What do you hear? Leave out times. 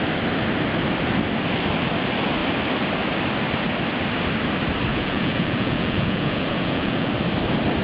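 Heavy ocean surf breaking and washing ashore: a steady roar of crashing waves and foam.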